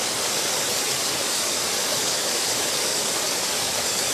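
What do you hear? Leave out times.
Small waterfall splashing steadily into a pool below, an even rush of falling water.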